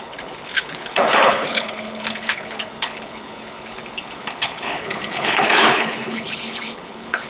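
Rusted-through porcelain-coated steel heat plates from a Char-Broil gas grill being handled and lifted: thin, flaking sheet metal clinking, scraping and crumbling, with scattered light clicks and two louder scrapes about one and five and a half seconds in.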